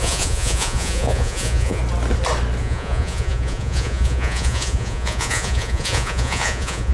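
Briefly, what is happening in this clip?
Cardboard trading-card box being opened and its foil card packs handled, with scattered crinkles and light clicks over a steady low hum.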